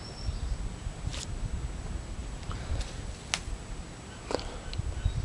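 Outdoor ambience: a low, uneven rumble of wind on the microphone, with three sharp clicks spread through the middle and a few faint, brief bird chirps.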